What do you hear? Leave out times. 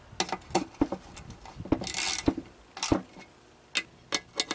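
Scattered metal clicks and taps as bolts are fitted and tightened into an ATV's aluminium recoil starter cover.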